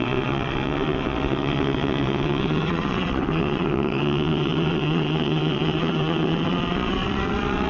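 Racing go-kart engine running hard at steady high revs, its pitch rising about three-quarters of the way through as it speeds up.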